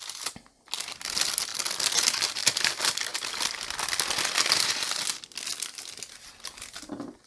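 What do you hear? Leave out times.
Paper being torn open and crinkled.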